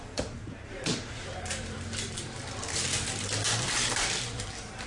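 A few sharp clicks as cards in plastic holders are handled and set down, then a foil trading-card pack wrapper crinkling and tearing open, loudest in the second half.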